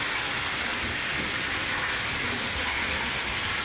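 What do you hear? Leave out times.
Steady hiss of rushing water from a waterfall, even throughout, with a few faint ticks over it.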